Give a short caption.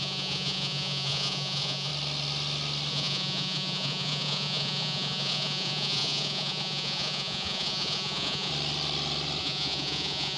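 John Deere 5039D tractor's three-cylinder diesel engine running hard under load in loose soil.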